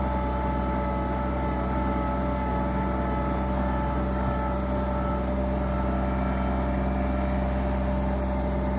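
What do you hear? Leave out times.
Compact tractor's engine running steadily at a constant speed with a steady whine over it, while the tractor pushes snow with its front loader.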